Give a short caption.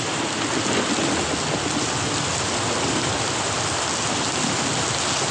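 A steady, even hiss throughout.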